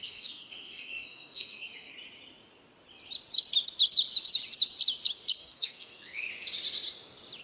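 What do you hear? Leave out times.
Blue-gray tanager (azulejo común) singing.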